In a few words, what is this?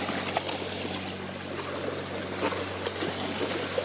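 wind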